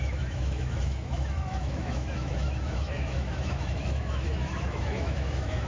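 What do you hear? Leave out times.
Low, steady engine rumble from cars cruising slowly past, with people chattering over it.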